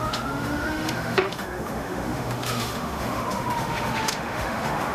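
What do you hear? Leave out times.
Emergency vehicle siren wailing over a low background of traffic: a single tone slides slowly down.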